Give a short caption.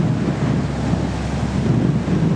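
Combine harvester working through dry standing corn: a steady engine drone under the rattle and rush of the header and threshing.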